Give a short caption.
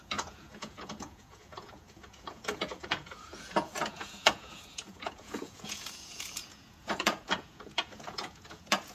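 Scattered light clicks and taps from hands and small metal parts being worked by hand in a car's engine compartment, as the clutch master cylinder and its line fittings are fitted.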